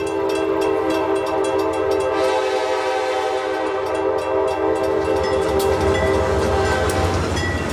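Diesel locomotive's air horn blowing one long steady blast for a grade crossing, over the low rumble of the engine and the regular clang of the crossing bell. The horn stops near the end, leaving the engine rumble and the noise of the train on the rails.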